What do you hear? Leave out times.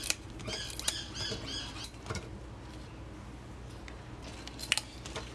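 Water spinach (kangkung) stems being broken into short lengths by hand over a stainless steel colander.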